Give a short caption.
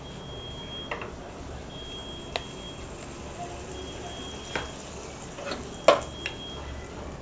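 Naan frying in butter in a nonstick pan.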